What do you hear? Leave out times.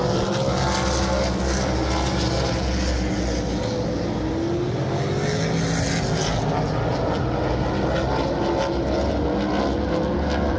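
A field of winged sprint cars racing on a paved short oval, their V8 engines at full throttle, with the pitch rising and falling as the cars go round the turns and pass close by.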